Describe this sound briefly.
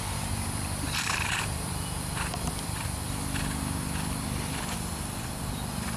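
Horse cantering on sand.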